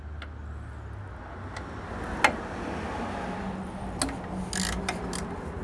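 Hand tools working on the bolts of a bracket in a car's engine bay: a few scattered sharp metallic clicks and taps, the loudest about two seconds in, over a low steady hum.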